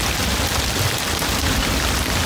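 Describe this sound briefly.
Rain falling steadily, with a few sharper drip ticks here and there.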